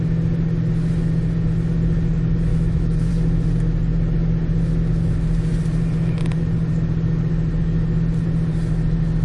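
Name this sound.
hum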